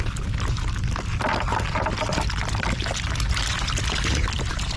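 Shallow shrimp-pond water splashing and pouring, with a few louder splashes between about one and a half and two and a half seconds in, over a steady low rumble.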